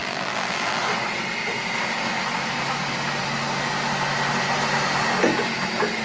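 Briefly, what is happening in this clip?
Model railway trains running on the layout.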